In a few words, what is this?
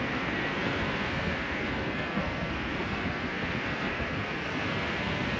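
surf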